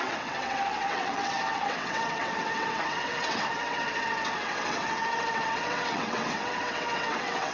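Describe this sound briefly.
CNG Autocar ACX garbage truck with a Dadee Scorpion automated side loader working its arm: a hydraulic whine that wavers in pitch over the engine's hum.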